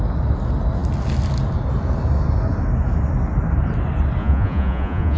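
Steady low background rumble with a few faint, brief clicks.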